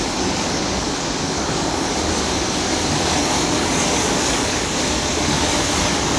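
Rodalies commuter electric train pulling into an underground station platform, a steady rumble of wheels and running gear as the carriages slide past. A higher hiss rises near the end.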